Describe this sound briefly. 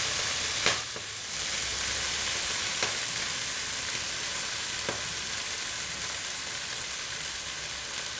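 Chopped vegetables and gundruk sizzling steadily as they fry in hot oil in an aluminium kadai, with a few sharp clinks of metal against the pan.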